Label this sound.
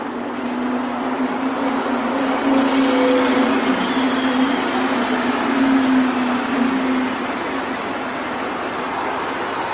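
traffic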